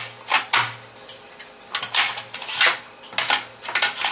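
A 3.5-inch floppy disk pushed into a PC floppy drive modded for an Amiga 1200 and ejected again: several sharp plastic-and-metal clicks as the disk seats and the eject mechanism releases it, with a faint low hum under some of them.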